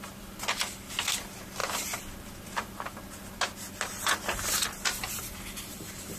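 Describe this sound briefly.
Thin paper leaflet rustling and crackling as it is handled and folded.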